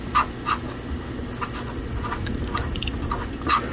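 Marker pen writing on a paper worksheet: a faint series of short strokes on the paper, with a slightly louder one near the end.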